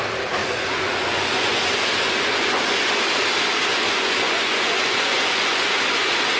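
Steady rushing and rumbling of trains running on the rails, heard from inside a sleeper-carriage compartment as a container freight train passes close alongside on the next track.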